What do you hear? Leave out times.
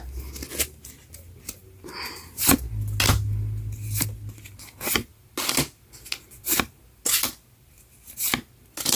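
Pokémon trading cards being flipped through one at a time.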